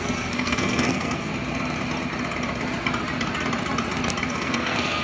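Motorbike engine running steadily, a continuous rumble with a low hum.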